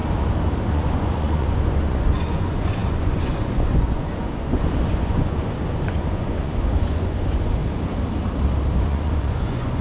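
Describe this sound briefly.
Steady low rumble of wind buffeting the microphone on a moving bicycle, over a hum of road traffic.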